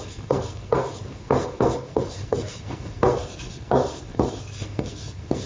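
Stylus writing on a large interactive touchscreen display: about a dozen sharp taps of the pen tip on the screen at irregular intervals, each with a brief ring, as the words are written stroke by stroke.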